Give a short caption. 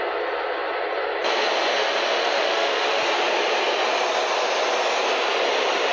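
Weather radio receiver hissing with steady static instead of the alert audio.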